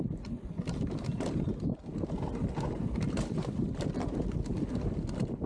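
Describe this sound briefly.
Mountain bike rolling down a dirt trail: rapid clicks and rattles from the bike over the ground.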